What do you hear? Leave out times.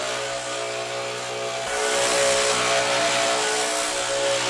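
Gas backpack leaf blower engine running at high throttle, with the blast of air loud and steady. Its pitch drops and sweeps back up a few times as the throttle is let off and opened again.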